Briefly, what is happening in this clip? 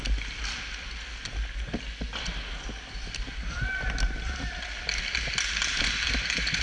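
Sled hockey sled moving over the ice: a run of sharp clicks and knocks as the picks on the sled-hockey sticks dig in, under a low rumble.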